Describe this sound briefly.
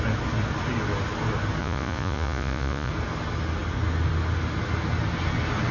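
Car engine idling steadily under a low hum, with faint voices in the background.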